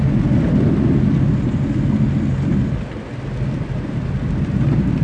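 Ford Explorer driving through standing rainwater on a flooded street, heard from inside the cabin: a steady low rumble of the engine and of the tyres in the water, with rain on the vehicle. The rumble eases slightly about three seconds in.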